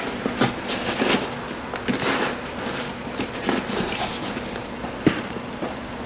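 Hands handling an Air Jordan 12 sneaker close to the microphone: soft, irregular rustles and scrapes of fingers on the shoe's upper, with a few small taps, the sharpest about five seconds in.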